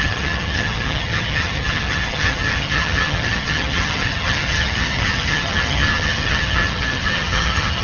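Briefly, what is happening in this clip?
Battle of Britain class steam locomotive 34067 Tangmere moving slowly past with its train: a steady hiss of escaping steam over the rumble of the engine and coaches on the rails.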